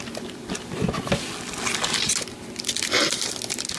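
Packaging crinkling and rustling in irregular bursts as craft-supply packets are handled and pulled from a box, with a soft knock about a second in.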